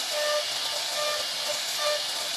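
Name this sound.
CNC router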